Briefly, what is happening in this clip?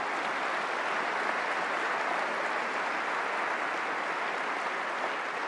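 A large audience applauding in an auditorium.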